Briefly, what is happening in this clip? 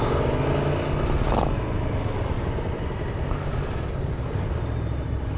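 Aprilia Tuono V4 1100's V4 engine running steadily while the motorcycle rides along, with wind noise over the helmet microphone.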